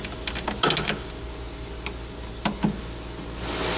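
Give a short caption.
Scattered light clicks and taps of screws and the running-board foot stop being handled as the screws are started by hand.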